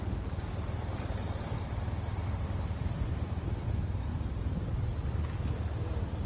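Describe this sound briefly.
Steady low rumble of city road traffic, cars and trams.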